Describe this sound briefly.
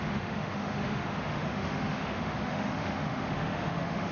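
Steady din of diesel demolition excavators working, a low engine hum under a constant rushing noise, with a few faint knocks.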